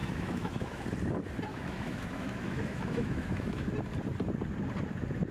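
Wind buffeting the microphone: a steady, loud, low rushing rumble with constant fluttering.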